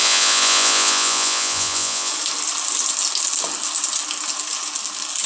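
Beaten egg omelette mixture poured into hot oil on a flat tawa, sizzling loudly as it hits the oil and settling to a softer frying hiss with scattered small pops.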